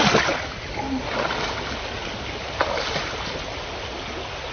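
Shallow river running, a steady rush of water. There is a brief louder splash-like burst at the very start and a single short knock about three seconds in.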